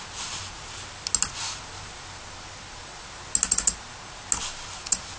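Scattered sharp clicks of computer mouse buttons and keys: a pair about a second in, a quick run of four or five around four seconds, then two single clicks near the end, over a faint steady room hum.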